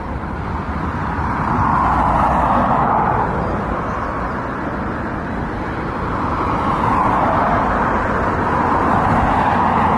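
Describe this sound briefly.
Jet engines of a taxiing Airbus A320 at low thrust, a steady rushing whine that swells and eases several times as the airliner rolls past.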